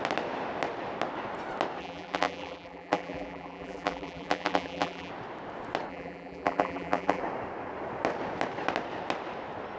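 Fireworks going off close by: a string of sharp bangs at irregular intervals, sometimes several in quick succession, over a steady crackling hiss.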